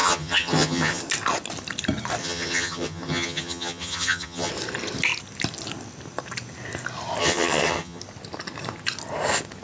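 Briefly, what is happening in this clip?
Close-miked chewing and wet mouth sounds of a person eating rice and dal by hand, with small smacks and squelches throughout and the fingers squishing rice in the plate.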